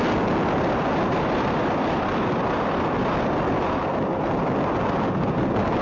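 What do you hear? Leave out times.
Yamaha R15 V3's 155 cc single-cylinder engine accelerating.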